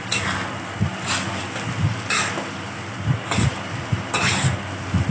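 Metal ladle stirring and scraping through a blended onion, ginger and lemongrass paste frying in a metal wok, about one scrape a second, with a few knocks against the pan over a steady sizzle.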